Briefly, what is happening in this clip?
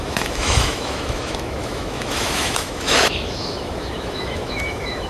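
Bunches of freshly picked wild greens handled over dry leaf litter: a few sharp clicks and short rustling bursts, with birds chirping faintly in the forest background.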